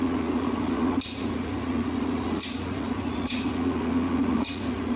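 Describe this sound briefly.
Birds calling.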